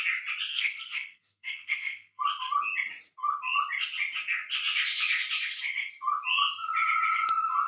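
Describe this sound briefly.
Chestnut-rumped babblers calling in a lure recording used for bird trapping. Quick runs of low notes alternate with held whistled notes over higher chattering.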